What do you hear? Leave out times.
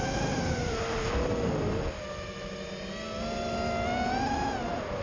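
FPV racing quadcopter's brushless motors and propellers whining, the pitch rising and falling with throttle, over wind rumble on the onboard camera's microphone.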